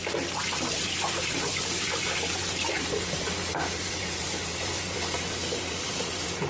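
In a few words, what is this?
knife polishing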